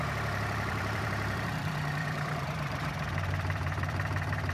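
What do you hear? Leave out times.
New Holland tractor's diesel engine running steadily as it hauls a loaded manure trailer, heard from the driver's seat.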